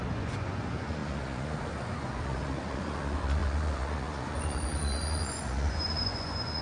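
City street traffic: motor vehicles driving past with a steady low rumble that swells about three to five seconds in, with a few thin high-pitched tones near the end.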